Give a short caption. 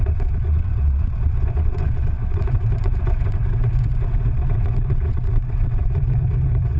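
Engine of an off-road vehicle running steadily under way on a dirt road, loud and constant with a heavy low rumble and no pauses.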